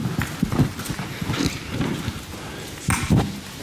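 A lull in a quiet room with faint scattered rustles, then two sharp knocks in quick succession about three seconds in.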